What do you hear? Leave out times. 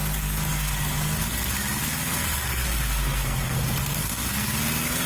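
Newly built 1680 cc dual-port air-cooled VW flat-four in a 1974 Beetle, running during break-in with a big exhaust leak that cannot be pinpointed.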